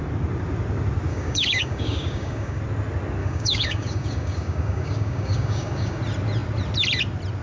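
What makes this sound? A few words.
budgie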